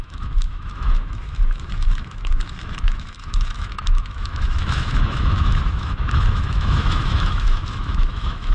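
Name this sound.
footsteps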